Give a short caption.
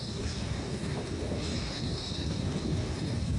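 Metre-gauge steam train running, heard from just behind the locomotive: a steady rumble and clatter of wheels on the rails.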